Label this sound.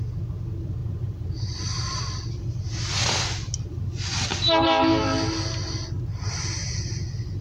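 train horn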